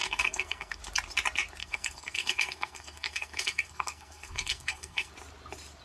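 Acrylic paint being stirred in a small pot with a stick: rapid, irregular light clicks and taps of the stick against the pot, several a second, thinning out near the end.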